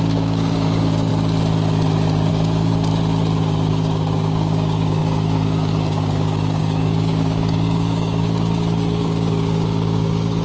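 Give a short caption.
Sonalika mini tractor's diesel engine running steadily under load, driving a rear rotavator that churns through the soil. The sound fades gradually as the tractor moves away.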